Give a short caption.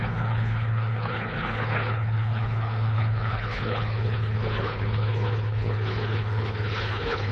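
Avro Lancaster bomber's four Rolls-Royce Merlin V12 engines droning in a low pass overhead.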